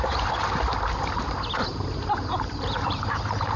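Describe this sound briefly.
Water splashing and sloshing as ponies swim and wade through a flooded field.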